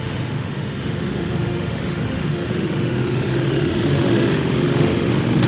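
A steady low motor rumble that grows somewhat louder in the second half, with a couple of faint light clicks near the start and the end.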